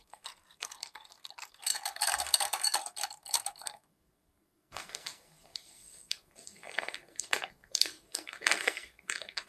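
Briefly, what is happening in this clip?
A plastic bag of pancake mix crinkling in the hands as the powder is poured and shaken out into a glass mixing bowl: a run of irregular crackly rustles.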